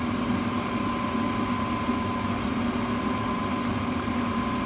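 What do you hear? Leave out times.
Clicks and rustles from handling food packaging.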